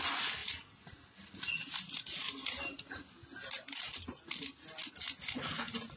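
Fresh maize kernels being scraped off the cob with a metal utensil: a quick, irregular run of short crunchy scrapes, with loose kernels dropping into a stainless steel bowl.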